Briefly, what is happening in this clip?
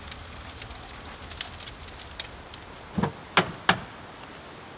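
Wood fire crackling.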